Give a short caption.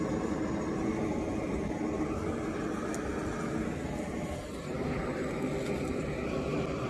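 A few faint bird chirps.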